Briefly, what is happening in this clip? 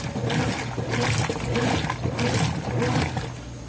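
Consul 13 kg top-load washing machine agitating a load of socks in water, a rhythmic churning swish.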